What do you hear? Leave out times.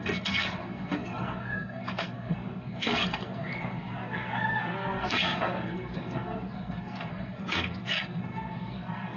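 A metal spoon knocking and scraping against a metal cooking pan and plate as food is dished out.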